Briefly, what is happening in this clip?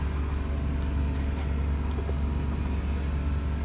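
Steady low drone of a car's engine and road noise heard from inside the cabin while driving.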